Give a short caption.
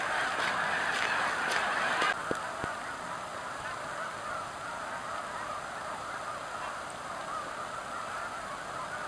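A large flock of snow geese calling in flight, hundreds of birds together making a dense, continuous chorus of honking.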